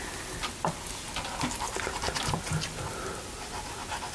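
A knife blade scraping and clicking along a rabbit's ribs as the meat is skinned off them, with faint wet sounds of the flesh on a wooden cutting board.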